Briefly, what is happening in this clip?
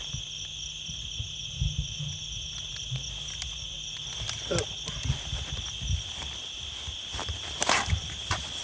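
Footsteps moving through brush, in irregular scattered steps, over a steady high-pitched chirring of insects.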